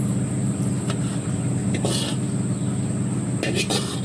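A steady low machine hum, engine- or motor-like, with a steady thin high tone above it. A few faint clicks and a brief hiss about two seconds in, and a cluster of clicks near the end.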